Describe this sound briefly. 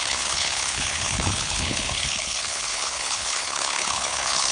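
Wind on the microphone: a steady rushing noise.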